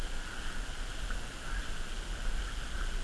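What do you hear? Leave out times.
Uneven low rumble of wind and movement on a body-worn GoPro's microphone during a walk, with faint high chirps.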